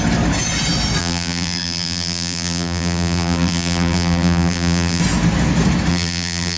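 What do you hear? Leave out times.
CSX freight train passing close by: the diesel locomotives run with a steady low hum over the rumble of wheels on the rails. A high-pitched wheel squeal comes and goes.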